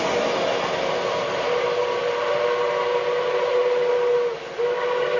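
Steam locomotive whistle blown in a long, steady chord-like blast, breaking off briefly near the end and sounding again, over the continuous rumble of a passing train.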